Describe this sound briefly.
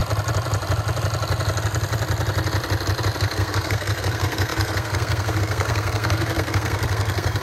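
1998 Ducati ST2's 944 cc V-twin engine idling steadily.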